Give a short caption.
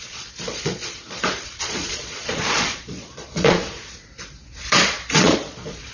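Foam and plastic packing wrap crinkling and rustling in short, irregular bursts as it is handled and cut open with a knife.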